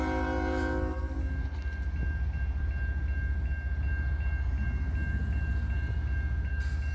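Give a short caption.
Nathan K5HL five-chime air horn on a CN GE ES44AC locomotive blowing for a level crossing.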